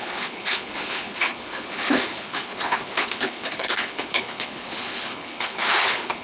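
Irregular light clicks and taps, a dozen or more scattered unevenly, the loudest about one and a half, three and a half and five and a half seconds in: small hard parts being handled at the work bench.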